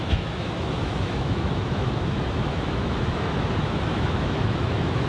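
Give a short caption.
Ocean surf breaking, with wind rumbling on the microphone.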